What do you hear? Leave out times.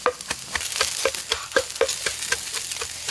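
Wooden pestle pounding red chili peppers in a wooden mortar.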